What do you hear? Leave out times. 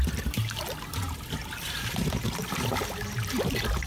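Water gurgling and splashing irregularly as earthenware pots are dipped into a shallow irrigation channel and fill up, with short knocks of the pots against the water and the channel's edge.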